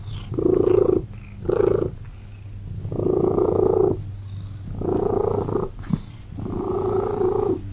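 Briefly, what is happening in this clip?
Domestic cat purring close up.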